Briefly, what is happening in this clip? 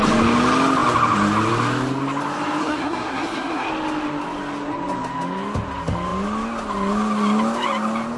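Drift cars sliding sideways through a corner, one after another, with tyres squealing and engines revving hard, the engine note rising and falling again and again as the throttle is worked.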